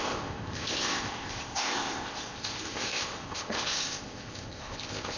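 Metal wire shopping cart clanking and rattling as it is pulled from a nested row and pushed, in a string of sharp clatters, the loudest about one and a half seconds in.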